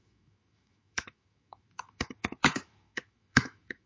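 Computer keyboard typing: a dozen or so sharp, irregular keystrokes, sparse at first and coming faster after about two seconds.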